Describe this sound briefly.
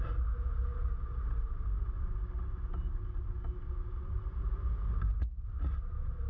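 Airflow of a hang glider in flight buffeting the wing-mounted camera's microphone.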